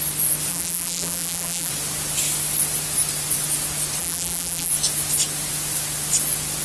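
Scrambled analog pay-TV sound played back from a VHS tape: a steady low hum under hiss, with irregular short scratchy crackles every half second or so.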